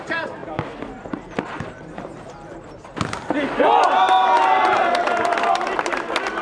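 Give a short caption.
A nohejbal rally on a clay court: the ball knocked and bouncing, with a few distant calls.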